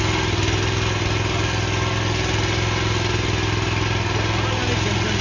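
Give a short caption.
Small engine of a walk-behind mini tiller running steadily under load as it churns soil.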